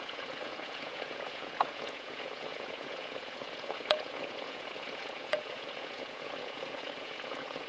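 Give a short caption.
Thin stream of spring water falling from a spout onto rocks: a steady trickling splash.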